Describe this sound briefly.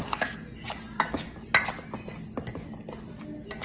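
Metal spoon stirring a dry ground pumpkin seed and spice mix in a stainless steel pan: repeated uneven clinks and scrapes of spoon on the pan's metal, with the gritty rustle of the powder between them.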